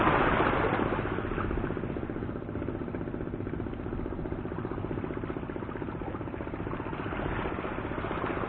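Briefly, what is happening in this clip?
Shallow seawater lapping and sloshing around a camera sitting at the water's surface.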